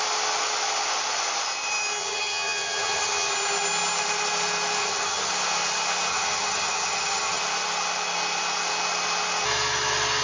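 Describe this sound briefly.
Electric router with a 3/4-inch bit running at full speed on a CNC mill, cutting along the wooden stringer of a foam surfboard blank.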